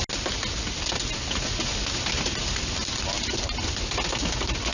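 Hail and heavy rain pelting a car's roof and windshield: a steady hiss of rain dotted with many sharp clicks of hailstones striking.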